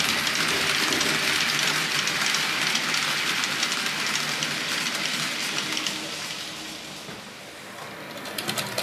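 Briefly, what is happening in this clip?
TT-scale model train running on the layout: a steady whir of the small locomotive motors with wheels on the rails.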